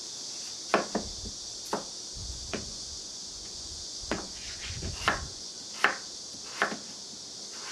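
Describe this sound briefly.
Chef's knife slicing peeled potatoes on a wooden cutting board, each cut ending in a sharp knock of the blade on the board.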